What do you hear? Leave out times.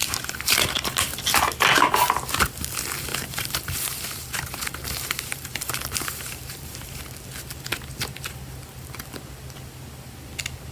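Plastic toy compact clicking as it is handled and opened, and soft modelling clay being pulled and scraped out of its plastic trays: crackly, tearing handling noise in two bursts, with a few sharp clicks.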